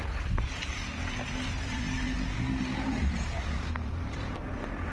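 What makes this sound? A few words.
palm sheath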